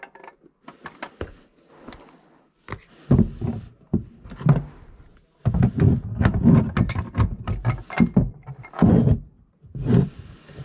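Irregular metal clicks, knocks and clunks of a York furnace gas valve being handled and worked loose from its gas manifold with a hand tool.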